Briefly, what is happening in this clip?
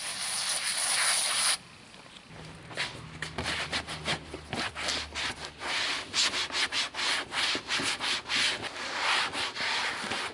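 Cloth wiping briskly over the engine cover of a Northstar V8 in rapid back-and-forth rubbing strokes, cleaning off spilled oil.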